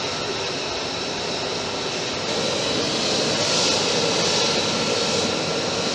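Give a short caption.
F-35 fighter's F135 turbofan engine running at low power while taxiing.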